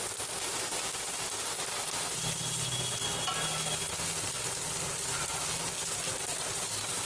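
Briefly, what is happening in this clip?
Soaked flattened rice (chira) with onions sizzling in oil in a nonstick frying pan over a medium gas flame, stirred with a wooden spatula that clicks and scrapes against the pan.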